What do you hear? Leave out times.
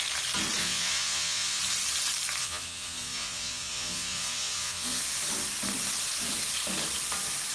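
Food sizzling in hot oil in a non-stick frying pan, stirred with a wooden spatula that scrapes and knocks against the pan.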